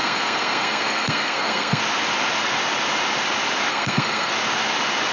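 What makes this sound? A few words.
computer mouse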